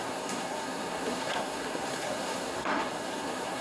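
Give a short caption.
Light clicks and taps from computer parts and cables being handled.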